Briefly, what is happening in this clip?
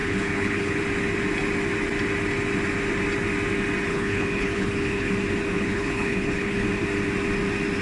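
Steady hum of a running fan motor, with a constant mid-pitched tone.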